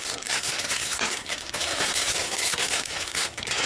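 Clear plastic poly bag crinkling and rustling in the hands, in many irregular short crackles, as a tote bag is worked out of its packaging.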